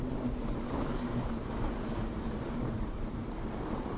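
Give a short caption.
Wind buffeting the microphone over the rumble of a fat bike rolling along a snowy trail.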